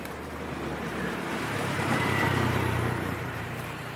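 A road vehicle passing by: a broad rush with a low engine hum that swells to its loudest about two and a half seconds in, then fades.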